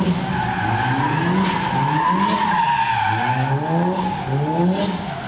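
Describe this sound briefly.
Loud, continuous squeal of a car's tyres spinning on the pavement.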